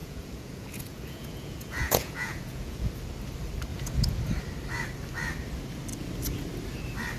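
Birds giving short calls, mostly in quick pairs repeated a few times, over a steady low rumble.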